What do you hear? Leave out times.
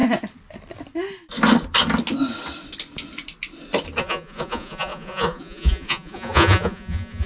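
Irregular knocks, clunks and scraping as heavy lead ballast pieces are worked loose and lifted out of a cramped wooden locker.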